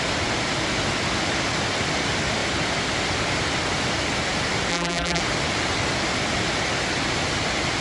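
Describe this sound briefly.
Rain falling steadily, an even hiss.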